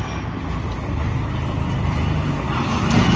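Auto-rickshaw's small engine running as it drives closer, growing steadily louder. A thin high whine joins near the end.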